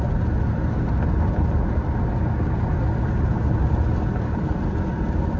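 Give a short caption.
Steady road noise inside a moving car: engine and tyre rumble whose low drone shifts slowly with speed.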